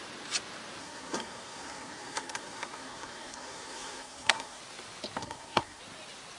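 A scattering of light clicks and knocks from a power cord plug and a plastic power strip being handled, the sharpest two about halfway and near the end, over a faint steady hiss.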